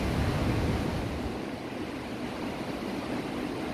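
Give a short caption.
Heavy hurricane rain and wind, a steady rushing hiss.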